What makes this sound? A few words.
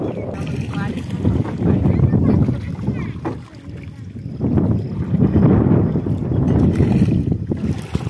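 wind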